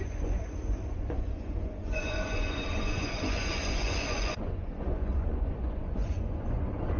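White Pass & Yukon Route narrow-gauge train running with a steady low rumble. About two seconds in, its steel wheels squeal high and loud against the rails for a couple of seconds, then stop suddenly.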